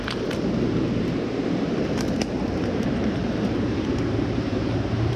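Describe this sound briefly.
Steady rushing noise of a river running high, with a few light clicks over it.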